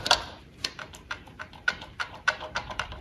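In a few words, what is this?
timing chain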